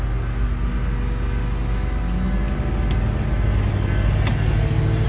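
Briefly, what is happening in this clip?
Power soft top of a 2006 MINI Cooper S Convertible folding down: a steady motor whine over a low hum.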